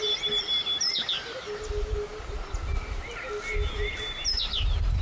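Several birds chirping and calling over one another, with short quick whistles and a low note repeated about four times a second. A low rumble comes in from about one and a half seconds in.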